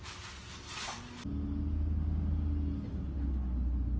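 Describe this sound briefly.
Steady low engine drone of a city bus heard from inside the cabin.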